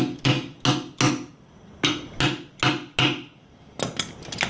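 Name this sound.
ratchet wrench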